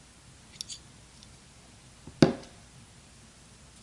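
Handling noise from a Makarov pistol frame being stripped by hand: a few faint metal clicks about a second in, then a single sharp knock a little past halfway, as a small pin comes out of the frame into the hand.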